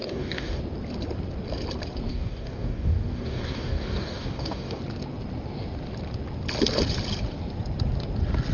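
A hooked chain pickerel splashing at the surface in shallow water, in short bursts about six and a half seconds in and again near the end, over a steady rumble of wind on the microphone.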